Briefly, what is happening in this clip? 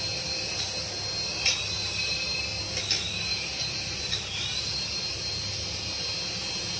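Small toy coaxial RC helicopter's electric rotor motors whining as it flies, the high pitch dipping briefly and climbing back several times, with occasional sharp clicks.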